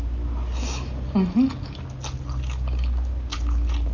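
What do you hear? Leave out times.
A person chewing a mouthful of soft stir-fried vermicelli noodles close to the microphone, with small wet mouth clicks.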